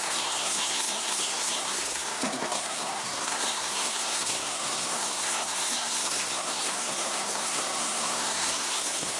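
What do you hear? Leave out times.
Battery-powered motorised boosters of a Hot Wheels Mega Loop Mayhem track set running steadily with a loud whirr, with die-cast cars rattling along the plastic track.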